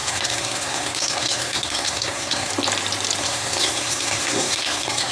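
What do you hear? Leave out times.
Breaded chicken drumsticks frying in a pan of hot oil: a steady sizzle full of crackles and pops.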